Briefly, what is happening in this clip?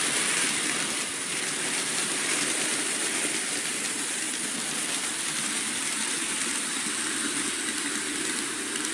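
N gauge model trains running along the layout track.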